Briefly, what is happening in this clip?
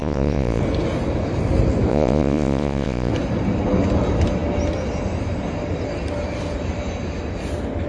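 Steady low rumble of outdoor city background noise.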